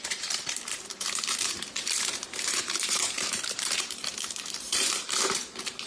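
Wrapper of a 2022 Topps Stadium Club Chrome trading-card pack being crinkled and torn open by hand: continuous crackling rustle with louder rips about one and a half seconds in, around four and a half seconds in and near the end.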